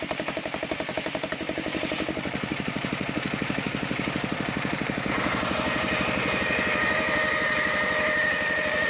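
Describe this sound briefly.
Engine-driven circular saw bench ripping waru wood into battens.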